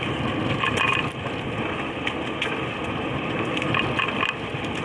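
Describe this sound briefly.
Cruiser bicycle rolling along a dirt trail strewn with dry leaves: a steady crunch of tyres on grit and leaves, with frequent rattles and knocks of the bike and its camera mount over bumps.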